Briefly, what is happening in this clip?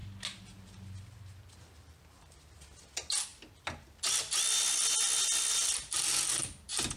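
Milwaukee Fuel cordless ratchet running in short bursts.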